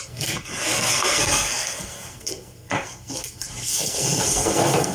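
Felt-tip marker scribbling on paper while colouring in, heard as two stretches of scratchy hiss with a few sharp taps between them.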